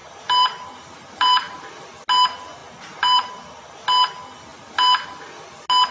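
Medical heart-rate monitor beeping: short beeps of one steady pitch, evenly spaced at a little more than one a second, eight in all.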